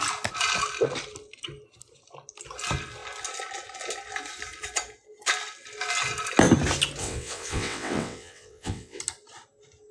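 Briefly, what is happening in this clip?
Someone drinking from a plastic cup close to the microphone: three stretches of rushing, liquid noise, with short quiet gaps and small clicks between them.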